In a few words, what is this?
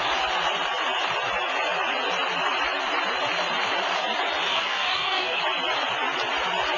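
crowd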